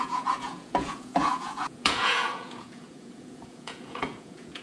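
A metal utensil stirring and scraping eggs in a hot skillet, with quick clicks against the pan, for about two and a half seconds. Then a few light sharp knocks, as of a bench scraper on a cutting board.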